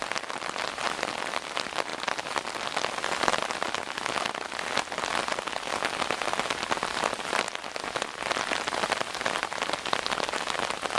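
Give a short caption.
Torrential rain pouring down steadily: a dense, even hiss of countless drops striking, without a break.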